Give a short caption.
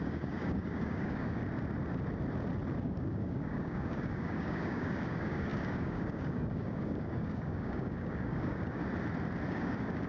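Ultralight trike's engine and pusher propeller running steadily in cruising flight, loud and even, mixed with wind rushing over the microphone.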